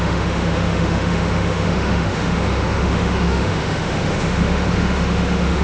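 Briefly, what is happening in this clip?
Mack garbage truck's diesel engine running steadily at low speed.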